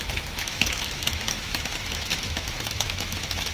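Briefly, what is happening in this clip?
Light rain falling steadily, with close drops ticking irregularly.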